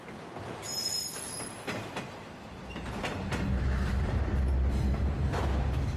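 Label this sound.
train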